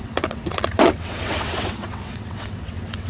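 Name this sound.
socket set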